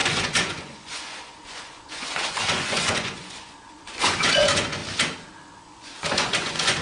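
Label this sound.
paper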